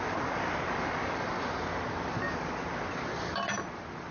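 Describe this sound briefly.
Steady background traffic noise.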